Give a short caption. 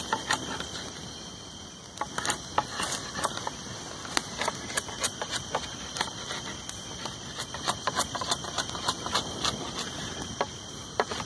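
Knife shaving bark off a green wooden pole, making irregular scraping strokes and sharp clicks. A steady high insect trill runs underneath.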